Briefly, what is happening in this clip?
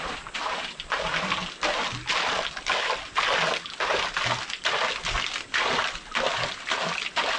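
Small waterfall splashing and rushing.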